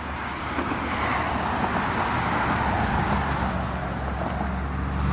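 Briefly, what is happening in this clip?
Road traffic noise: tyre noise from cars on the roadway, swelling and fading.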